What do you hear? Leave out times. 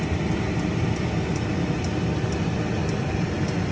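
A lidded pot boiling hard on a gas stove: a steady rumbling hiss with scattered faint ticks.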